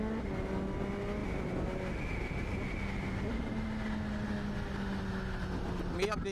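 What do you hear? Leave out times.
Kawasaki Z H2's supercharged inline-four accelerating hard through the gears.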